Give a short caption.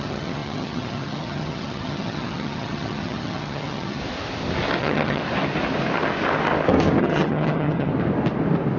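Thunderstorm.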